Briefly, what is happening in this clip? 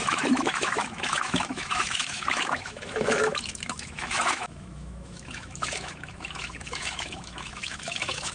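Hands swishing cabbage leaves, cucumbers and a tomato in a bucket of water to wash them, sloshing and splashing in several spells, with water trickling off as the vegetables are lifted out.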